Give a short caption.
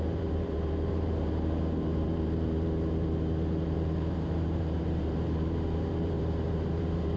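Light single-engine propeller airplane landing.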